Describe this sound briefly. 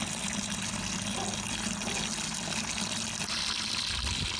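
Water running from an outdoor spigot into a plastic bucket of rabbit droppings, filling it to steep rabbit manure tea.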